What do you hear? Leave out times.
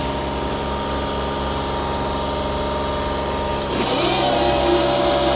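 Toro TriFlex ride-on triplex greens mower running steadily as it mows, its cutting reels freshly ground.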